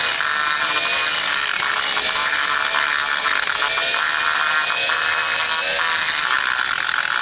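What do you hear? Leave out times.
Dremel rotary tool with a small carbide cutter grinding the aluminum transfer port of a Yamaha Blaster two-stroke cylinder.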